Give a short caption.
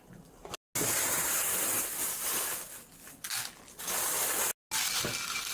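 Kitchen prep in short cuts: a utensil clinking and scraping against a glass mixing bowl as a batter of new onion, garlic chives and cheese is mixed.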